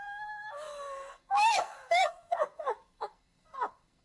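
A woman's high-pitched, squealing laughter: a held high note, then two loud shrieks and a run of shorter cries, each falling in pitch.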